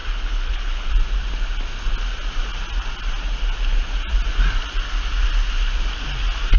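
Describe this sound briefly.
Rushing water of a mountain river cascade, a steady hiss.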